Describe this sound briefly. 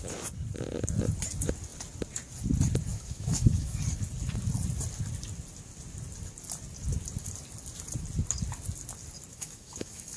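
Puppies chewing raw whole chicken on the bone.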